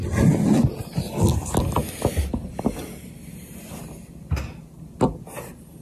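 Handling noise of a phone being moved and set in place: rustling with a string of knocks and taps, the sharpest about one and a half seconds in, then two more knocks about four and a half seconds in.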